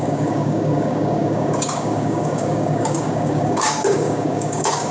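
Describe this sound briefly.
KitchenAid stand mixer's motor running steadily on low speed, the beater churning a dry-ice ice cream base in the steel bowl.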